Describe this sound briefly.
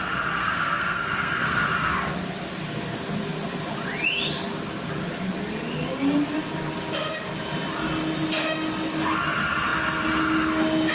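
Power drilling: a CNC router's spindle and a handheld electric drill running together over a steady machine hum. Motor pitches whine up and down as the drills start and stop, and stretches of hiss come and go.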